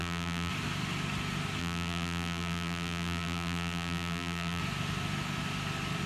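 Stationary V-set double-deck intercity electric train humming steadily as it stands at the platform: an even low drone with a thin, steady high whine above it.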